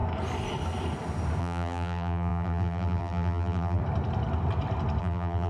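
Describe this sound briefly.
Mirage volcano attraction erupting: a loud, steady rumble.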